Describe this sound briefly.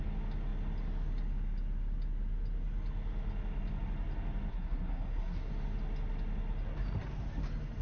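Semi truck's diesel engine running steadily, a low drone heard from inside the cab.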